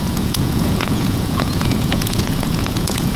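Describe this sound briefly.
Wood campfire burning.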